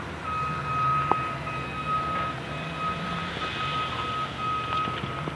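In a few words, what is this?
reversing alarm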